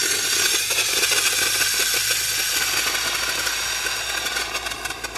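Water spraying from a rubber garden hose: a steady hiss that trails off near the end.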